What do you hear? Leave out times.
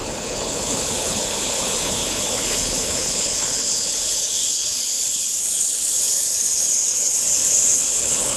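Train running on the rails: a steady rumble with hiss and a faint steady hum, the sound changing abruptly a few times.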